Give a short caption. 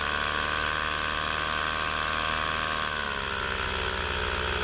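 Camera drone's motors and propellers humming steadily.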